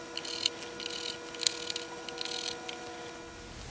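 Small screwdriver working out the tiny screws that hold a circuit board in its aluminium case: faint clicks and scratches in about five short groups, over a faint steady hum.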